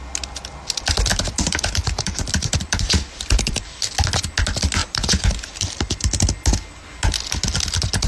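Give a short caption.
Typing on a keyboard.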